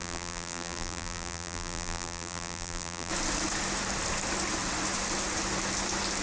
Soundscapes > Nature
Lime Grove thunderstorm #1
The beginnings of a largish thunderstorm; 30 seconds of rain followed by a modest thundercrack followed by a bass echo, another 70 seconds of rain followed by a similar thundercrack and echo. No recording overload. Recorded on an Edirol field recorder in Thornton-Cleveleys (UK) on 1st July 2009.
ambience, bass-rumble, build-up, clean, downpour, Field-recording, high-quality, Lightning, loopable, modest, Nature, Rain, reverberation, sequence, soundscape, Storm, Thunder, thunder-crack, Thunder-storm, Thunderstorm, uk-weather, urban, Weather